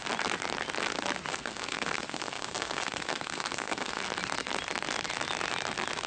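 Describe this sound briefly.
Rain pattering steadily, a dense crackle of many small drops.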